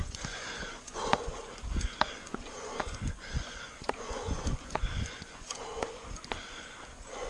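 Heavy rhythmic breathing of a mountain biker riding hard, about one breath a second, over low bumping rumble from the rough dirt trail. Sharp clicks scattered through come from a loose hydration-pack strap flapping against the chest-mounted camera.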